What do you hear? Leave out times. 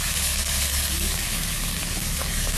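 Onions and cumin frying in hot mustard oil in an iron kadhai.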